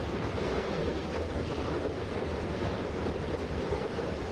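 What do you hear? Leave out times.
Low-loader freight wagons rolling past on the track, a steady, even noise.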